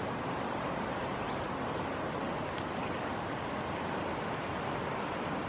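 Steady rushing of river water running over rocks and riffles.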